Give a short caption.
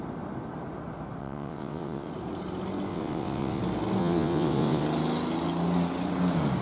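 City street traffic: a steady hum of cars.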